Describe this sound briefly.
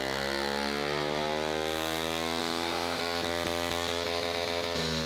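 Small motorcycle engine running.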